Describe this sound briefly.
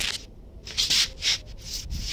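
Footsteps scuffing on a concrete floor.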